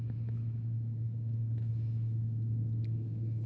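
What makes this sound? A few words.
engine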